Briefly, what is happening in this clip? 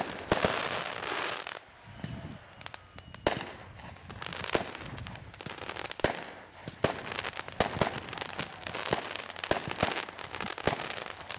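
Fireworks display: a rapid, unbroken barrage of aerial shell bursts with crackling between them.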